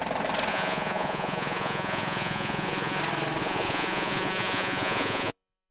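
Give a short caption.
Helicopter engine and rotor running steadily with a fast pulsing beat, loud.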